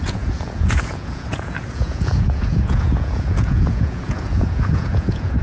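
Footsteps crunching on loose gravel, a series of irregular short crunches, over a low rumble on the microphone.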